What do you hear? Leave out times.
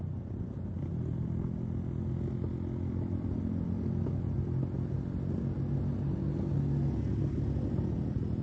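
Motorcycle engine running under way, its pitch rising and falling with the throttle.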